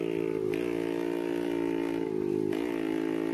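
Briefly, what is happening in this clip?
Smoky two-stroke Vespa scooter engine running steadily, its pitch rising and falling briefly a few times as the throttle is blipped.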